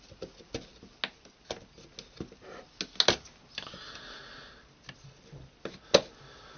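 Screwdriver tip clicking and scraping against the plastic carbon brush cap and housing of a Makita DGA452 cordless angle grinder while prying and turning the cap out. Irregular small ticks throughout, with a few sharper clicks about three and five and a half seconds in.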